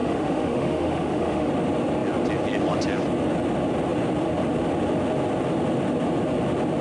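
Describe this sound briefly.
Steady in-flight drone of a KC-135 Stratotanker heard from inside the aircraft: engine and airflow noise at an even level throughout.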